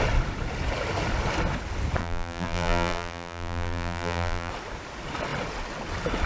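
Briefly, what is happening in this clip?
Wind and waves washing on a lake shore.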